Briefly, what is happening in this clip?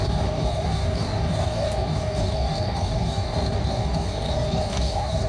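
Potter's wheel motor running at steady speed: a constant low hum with a steady whine over it.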